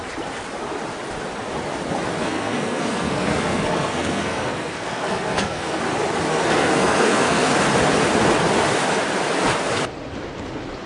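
Black Sea surf washing in against a stone pier wall and the rocks and pilings beneath it: a steady rushing that swells to its loudest in the latter half, then drops off suddenly near the end.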